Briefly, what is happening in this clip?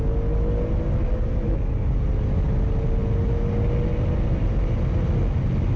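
Audi RS6's twin-turbo V8, heard from inside the cabin.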